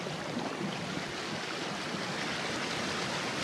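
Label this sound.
water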